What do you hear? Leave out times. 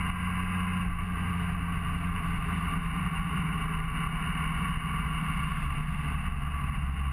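Motorcycle engine running at a steady cruising speed, with wind and road noise.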